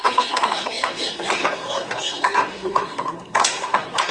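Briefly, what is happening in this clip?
Metal clicking and scraping of a loosened silencer-mounting bolt being turned out and drawn out of a Royal Enfield Bullet 350's exhaust bracket by hand.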